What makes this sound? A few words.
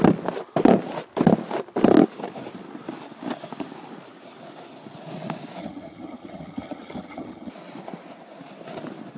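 footsteps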